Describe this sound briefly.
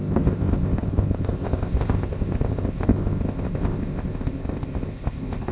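Wind buffeting the microphone over the running engine of a Honda Transalp 600, a V-twin, as the motorcycle rides along a dirt track.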